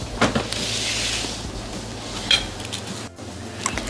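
A pie dish being handled on a tabletop: a few light knocks and clinks, with a brief hiss about a second in and the sharpest clink about two and a half seconds in.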